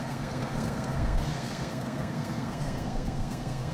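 Traeger pellet grill running with a low, steady hum while marinated pork rib pieces are laid on its hot grate with tongs. A faint sizzle rises briefly about one and a half seconds in.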